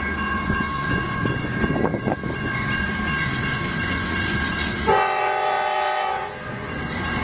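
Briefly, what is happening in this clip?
CSX freight train at a grade crossing.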